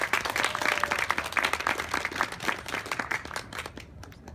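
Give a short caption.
Audience applauding.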